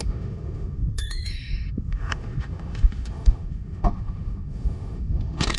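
A small bell rings briefly about a second in, two quick high rings overlapping, over a steady low wind rumble. A few sharp knocks follow around the middle, the loudest sounds here.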